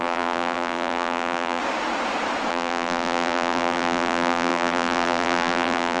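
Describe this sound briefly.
Surf breaking and washing up a sandy beach.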